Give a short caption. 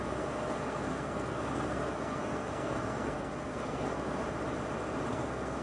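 Train engine idling steadily: an even hum with several held tones that does not rise or fade.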